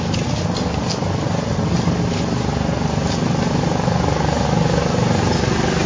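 A distant motor running with a steady low hum, slowly growing louder, with a few faint ticks in the first half.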